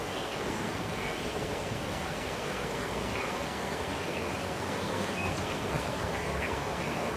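Steady outdoor background noise with faint, scattered small bird chirps.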